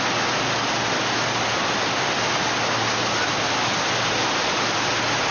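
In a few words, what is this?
rain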